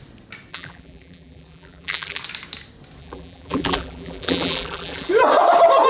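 Aerosol silly string spraying with a loud steady hiss from about four seconds in, soon joined by a man yelling and screaming. Before that only a few faint knocks and a brief hiss.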